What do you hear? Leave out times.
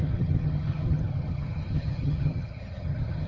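Wind buffeting the microphone.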